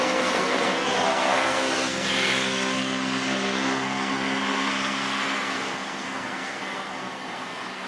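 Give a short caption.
A car driving past and away on the street, its engine note dropping in pitch early on.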